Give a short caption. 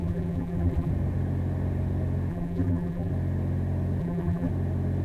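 Steady low hum of an idling engine.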